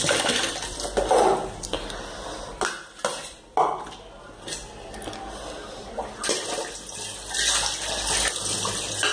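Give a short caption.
Kitchen tap running into a stainless steel sink while soya chunks are rinsed in a bowl under the stream.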